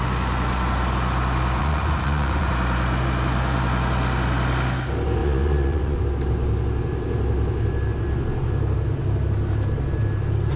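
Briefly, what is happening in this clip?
New Holland tractor's diesel engine running steadily as the tractor pulls away with a mounted cultivator.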